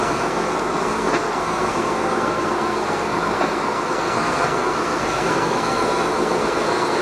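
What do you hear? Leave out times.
Crawler bulldozer's diesel engine running steadily at a constant pitch.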